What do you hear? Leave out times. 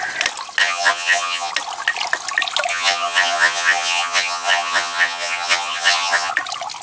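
Water trickling and splashing from the bamboo spouts and water wheel of a miniature garden water feature.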